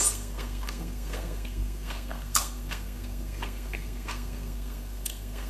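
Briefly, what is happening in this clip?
A metal fork clicking against a ceramic bowl and mouth sounds of chewing salad, a few short sharp clicks scattered through, over a faint steady hum.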